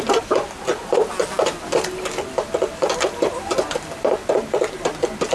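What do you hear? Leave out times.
Chickens clucking: many short, quick clucks in overlapping runs, with sharp clicks between them.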